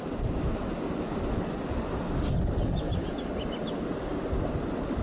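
Wind gusting over the microphone above the steady rush of a flowing stream, with a bird's quick run of faint high chirps about three seconds in.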